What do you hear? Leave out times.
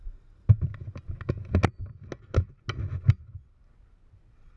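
Contact noise from handling parachute gear just after landing: irregular knocks and clicks.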